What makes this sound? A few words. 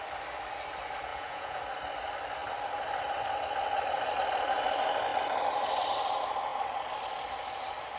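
model train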